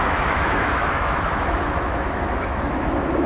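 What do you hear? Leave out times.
A consist of freight diesel-electric locomotives running as they roll slowly past.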